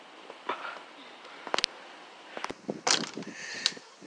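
Brief bits of a person's voice among scattered sharp clicks and short rustling noises.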